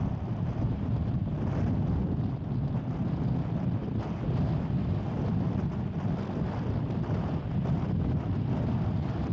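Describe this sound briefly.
Strong wind buffeting the microphone: a loud, unbroken rumble that flutters with the gusts.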